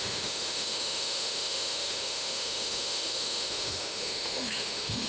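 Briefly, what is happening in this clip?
Carrot and cauliflower sizzling in oil in a large metal wok on a gas burner, with a steady hiss.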